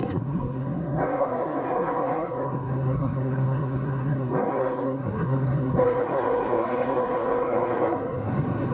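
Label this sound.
train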